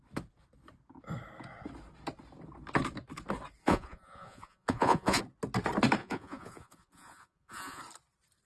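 Clear acrylic die-cutting plates clacking and scraping against each other, with paper rustling as a die-cut word strip is peeled out from between them. A run of irregular clicks and rustles, the sharpest click about three and a half seconds in.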